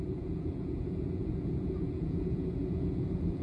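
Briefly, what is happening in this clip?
Inside the cabin of a jet airliner taxiing: a steady low rumble of the engines at taxi power and the aircraft rolling along the taxiway.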